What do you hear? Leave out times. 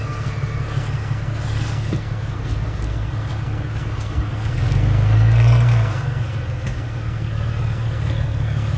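Jeep Cherokee XJ engine running at low crawling revs as the Jeep climbs over logs, rising in four short throttle surges.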